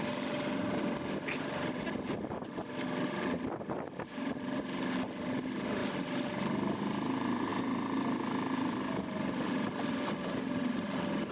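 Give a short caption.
Suzuki outboard motor running steadily under load, towing a small dinghy, over the rush of choppy water and wind.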